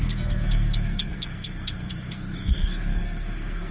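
Steady low rumble of an idling vehicle engine under a fast, even run of sharp high clicks, several a second, that stop about two and a half seconds in. A short high chirp and a soft knock come just after.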